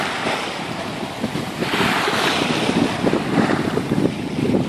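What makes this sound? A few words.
waves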